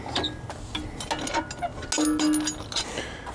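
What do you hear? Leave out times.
Irregular metal clanks and clinks of steel three-point hitch lift arms and their pins being handled and pulled off a compact tractor's hitch.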